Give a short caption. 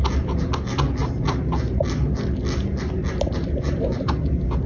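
Chinchilla chewing banana: a rapid, continuous run of small mouth clicks and smacks.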